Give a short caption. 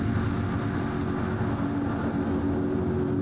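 Layered drone from a sound-art soundscape.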